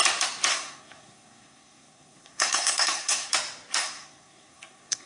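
Ratcheting clicks from a Summira S mechanical adding machine as its input wheels are pulled down by a finger to enter a number, each entry adding straight into the register. A few clicks come at the start, then a quicker run of about seven clicks in the middle, and two faint ticks near the end.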